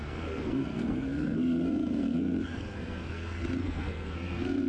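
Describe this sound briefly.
Husqvarna TE300i two-stroke dirt bike engine revving up and down as it is ridden hard off-road.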